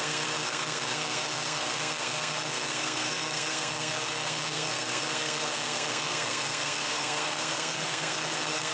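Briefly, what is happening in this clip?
Electric motors and propellers of a MikroKopter Koax-Quadro X8 coaxial octocopter, heard from the camera it carries, humming steadily as it hovers.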